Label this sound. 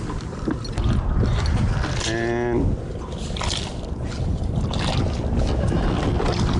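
wind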